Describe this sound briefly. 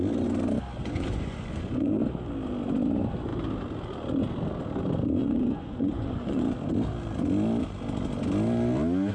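KTM 150 XC-W single-cylinder two-stroke enduro engine being ridden over rough trail.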